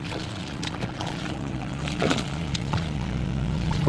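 A hooked Australian salmon splashing at the surface as it leaps, a few sharp splashes over a steady low hum.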